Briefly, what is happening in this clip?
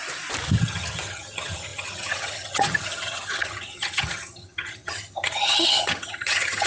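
Plastic toy truck being pushed by hand through wet mud and soil: faint scrapes, squelches and scattered small clicks.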